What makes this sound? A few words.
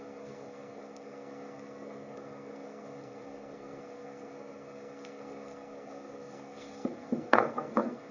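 metal parts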